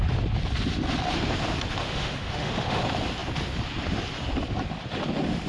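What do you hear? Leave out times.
Wind buffeting a GoPro Hero7 Black's microphone during a snowboard descent, loud and uneven, mixed with the board's edge scraping and chattering over packed and chopped snow.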